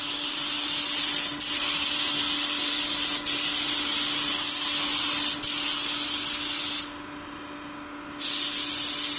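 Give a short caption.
DeVilbiss GTi Pro gravity-feed spray gun hissing steadily as it atomises blue 2-pack base coat, the air dropping briefly between passes.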